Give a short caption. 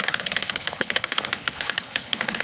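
Plastic toy dump truck rattling as it is towed by a string over grass.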